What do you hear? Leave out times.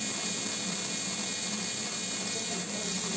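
Handheld electro-spark deposition gun with a rotating tungsten carbide electrode, its motor giving a steady electric buzz as it deposits carbide onto a steel die surface.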